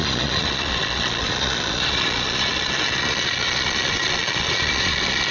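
A loud, steady rushing noise with a few faint clicks, cutting off suddenly near the end.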